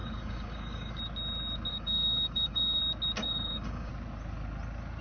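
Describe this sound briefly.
Engine running steadily with a low rumble.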